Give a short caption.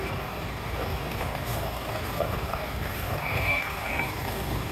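A 4x4 driving slowly off-road: a steady low rumble from the engine and drivetrain.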